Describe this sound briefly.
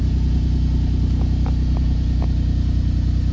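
Smart Roadster's 0.7-litre turbocharged three-cylinder engine idling steadily while warming up after a cold start.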